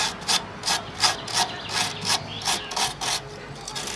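Hand wire brush scrubbing rust off a car's rear suspension bolts and strut, in quick back-and-forth scraping strokes at about three a second, steel bristles on rusty steel.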